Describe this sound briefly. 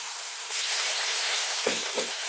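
Damp, cornflour-coated potato sticks dropped into hot refined oil and deep-frying.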